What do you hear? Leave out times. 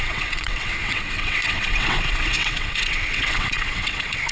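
Mountain bike ridden over dirt singletrack: tyres rolling on the dirt, with the bike rattling and knocking over the bumps. One sharp knock stands out late on.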